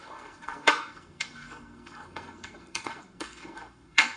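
A cooking spoon stirring food in an Instant Pot's stainless steel inner pot, knocking and scraping against the pot in a run of sharp clacks, the loudest just under a second in and again near the end.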